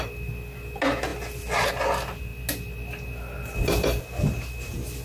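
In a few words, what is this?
spoon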